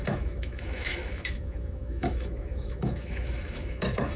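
Thin steel plates from a Honda RT4WD viscous coupler clinking as they are separated from the pack and set down on stacks on a steel workbench: about eight short, light metallic clicks at uneven intervals.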